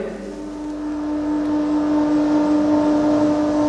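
Wind tunnel fan starting up: a steady mechanical hum with rushing air that grows louder over the first couple of seconds, then holds.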